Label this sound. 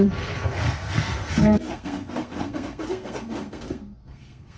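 cloth wiping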